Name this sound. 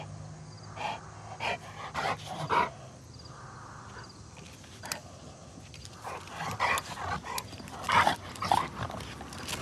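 dog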